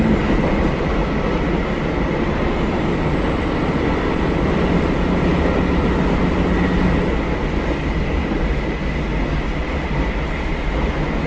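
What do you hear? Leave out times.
JR Hokkaido KiHa 201 series diesel railcar running along the line, its diesel engine under way over continuous rail and wheel noise.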